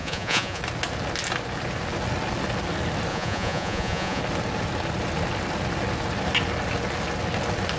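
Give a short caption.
Stir-fried noodles sizzling in a frying pan with a steady hiss.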